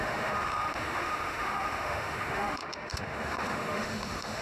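Distant jet transport aircraft flying over, a steady even rumble with a faint whine, mixed with wind on the microphone. A few sharp clicks come a little past the middle.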